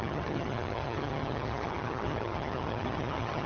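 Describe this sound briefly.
Steady low rumble of road traffic and construction-site noise, with no single event standing out.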